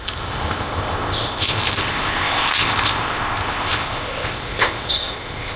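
Light clicks and clinks of small metal parts, a bolt, nuts and a coil spring, being handled in gloved hands, over a steady low hum. Two brief high chirps come through, about a second in and again near the end.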